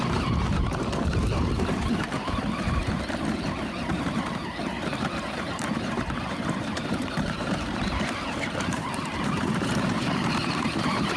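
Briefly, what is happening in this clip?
A child's battery-powered ride-on toy car driving over rough, dry dirt: its small electric motor and gearbox running without a break, and its plastic wheels rolling over the stony ground.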